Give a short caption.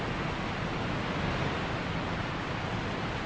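Mountain stream cascading over boulders in a small waterfall: a loud, steady rush of white water.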